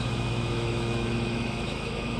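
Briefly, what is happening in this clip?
Exmark Turf Tracer 48-inch walk-behind mower's engine running at a steady pitch while mowing, slowly fading as the mower moves away.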